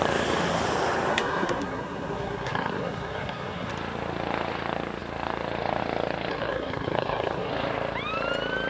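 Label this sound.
siren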